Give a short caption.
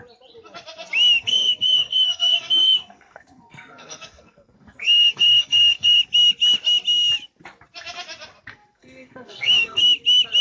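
Loud repeated animal calls.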